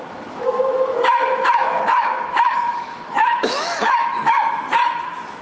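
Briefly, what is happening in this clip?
Dogs barking and yipping over and over in quick, sharp barks, with a held whine between them.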